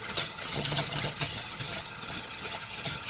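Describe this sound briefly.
Battery-powered Trackmaster toy train motors whirring steadily as the engines run along plastic track.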